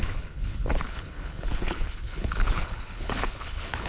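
A hiker's footsteps walking down a mountain trail: irregular steps about a half second apart.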